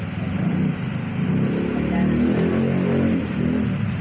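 A motor vehicle engine running loud and low-pitched, louder through the middle and easing off near the end.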